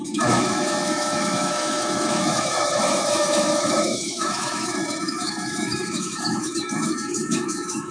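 A Teledyne Readco UPC-25 welding positioner's electric drive and gearing start up under the pendant control about half a second in, running with a steady multi-tone whine over a hiss. The whine changes pitch about four seconds in.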